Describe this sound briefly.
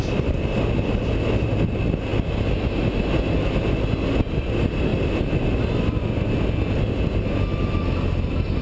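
Motorcycle cruising at a steady speed, its engine running at an even note under a constant rush of wind noise on the bike-mounted camera's microphone.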